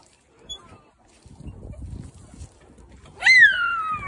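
A young child's high-pitched squeal near the end: one loud call that jumps up and then slides down, after a faint low rumble.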